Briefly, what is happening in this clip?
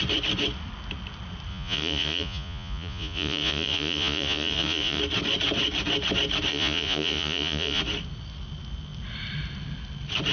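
Hand saw cutting through a log, worked back and forth in several bouts of rapid strokes with short pauses between them.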